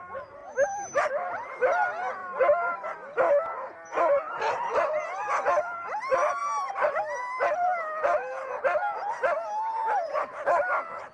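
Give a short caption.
A pack of harnessed sled dogs barking, howling and yipping all at once, the eager clamour of a team waiting to run.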